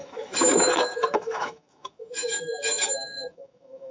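A bell-like chime rings three times, each ring a cluster of high steady tones that hold for about a second before stopping.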